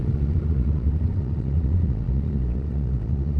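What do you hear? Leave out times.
Yamaha Ténéré 700's parallel-twin engine running at low speed as the motorcycle rolls slowly in a line of bikes, a steady low drone.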